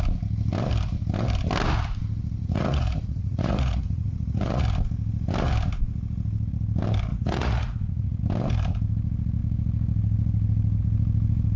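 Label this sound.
motorcycle exhaust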